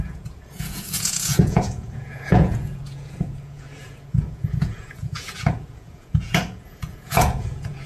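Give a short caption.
Knife chopping potatoes on a cutting board.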